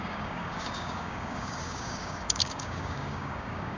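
A car engine idling steadily, a low, even rumble, with a couple of quick clicks about two-thirds of the way through.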